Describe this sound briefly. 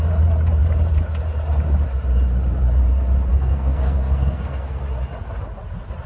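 Diesel engine of a Komatsu mini bulldozer running under load as it pushes sand, with a dump truck's engine running alongside.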